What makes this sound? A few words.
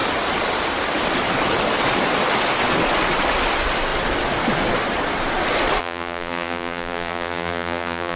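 rain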